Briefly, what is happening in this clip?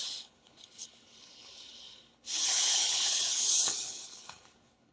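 A person blowing hard into the one-way valve of an inflatable camping pillow to inflate it: two long, strong breaths, with quieter breaths between and after.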